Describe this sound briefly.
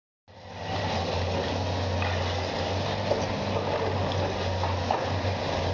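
Hydraulic demolition excavator's diesel engine running steadily, with a few sharp knocks of rubble as its grab tears into a brick building.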